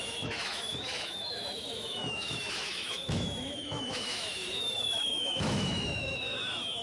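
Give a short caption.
Fireworks going off.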